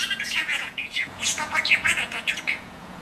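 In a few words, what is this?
budgerigar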